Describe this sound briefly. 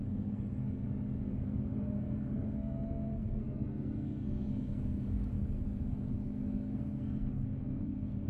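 Kobelco SK250-8 excavator's diesel engine running steadily under working load, heard from the operator's cab.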